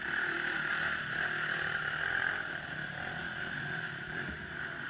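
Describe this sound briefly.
Dirt bike engines revving up and down unevenly as riders work their bikes up a steep rocky climb, under a steady high-pitched hum.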